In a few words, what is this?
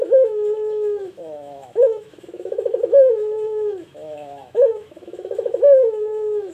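dove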